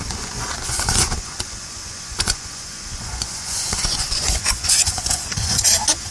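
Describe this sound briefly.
Close-miked scratching, tapping and fiddling with small objects: irregular clicks, taps and scrapes.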